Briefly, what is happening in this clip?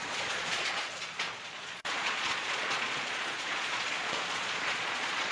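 Heavy rain drumming on corrugated metal roofs and shutters, a dense steady hiss.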